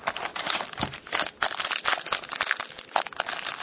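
Plastic wrapper of a trading card pack crinkling and crackling in the hands as it is handled and opened, with many irregular small clicks.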